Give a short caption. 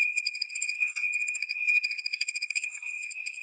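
Dremel 4000 rotary tool running at high speed while sanding EVA foam: a steady high whine with a rapid rasping chatter that comes and goes as the bit bites into the foam.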